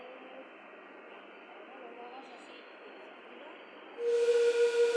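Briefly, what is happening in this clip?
Madrid Metro series 5500 train standing at the platform with low steady noise.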